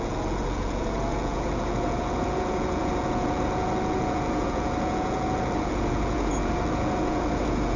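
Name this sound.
diesel engine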